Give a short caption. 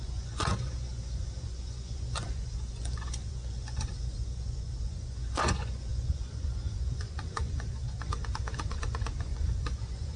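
Sharp metallic clacks from out-the-front automatic knives being tested.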